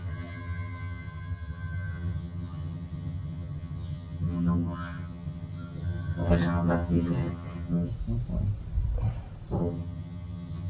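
A steady, high-pitched insect chorus. Over it, brief indistinct low voice sounds come several times in the second half.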